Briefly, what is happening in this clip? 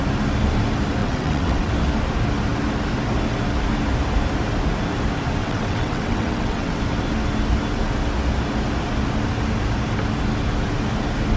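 Steady hiss of an open microphone's background noise, with no speech. A few short low thumps break it.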